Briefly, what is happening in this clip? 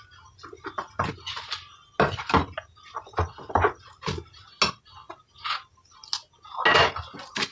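Metal spoon stirring and scraping a crumbly pancake batter in a glass bowl: irregular clinks and scrapes.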